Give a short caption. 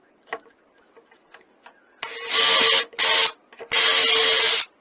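Greenworks cordless drill running in three short bursts with a steady motor whine, boring into the wooden arm of a jig. Light knocks and clicks of tools being handled and set down come before and after.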